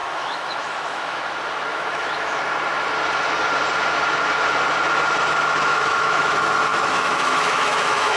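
Electric freight locomotive hauling a train of tank wagons, approaching and growing steadily louder, with a steady high whine over a rushing noise.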